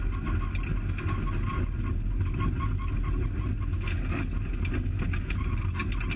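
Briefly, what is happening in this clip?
Fiat Palio rally car's engine heard from inside the cabin, driven hard on a gravel stage with revs rising and falling through gear changes, and many short ticks of gravel striking the car.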